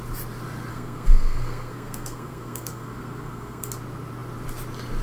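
Football trading cards being handled with gloved hands: scattered light clicks and a dull thump just over a second in, over a steady low hum.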